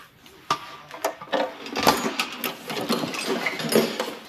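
Ornate metal casket being handled on a table: rapid metallic clicking and rattling.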